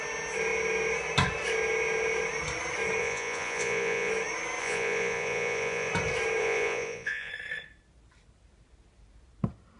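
Radio-controlled CAT excavator model's motor and drive whining steadily as the bucket is worked, the pitch dipping briefly a few times under load. It stops sharply about seven seconds in, followed by a few faint clicks.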